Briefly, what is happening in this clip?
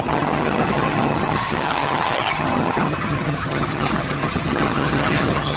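Wind noise rushing over the microphone of a moving motorcycle, with the engine running underneath and a few louder gusts.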